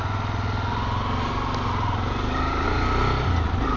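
Adventure motorcycle engine running at low speed on a rough dirt track, a steady low rumble that grows a little louder toward the end.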